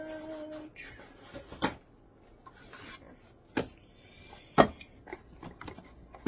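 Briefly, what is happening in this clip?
Knocks, taps and rubbing as a tea box and other kitchen things are handled and set down on a wooden countertop.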